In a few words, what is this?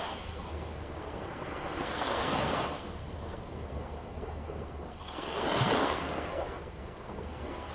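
ocean waves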